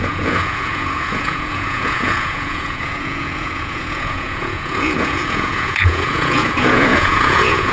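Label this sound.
dirt bike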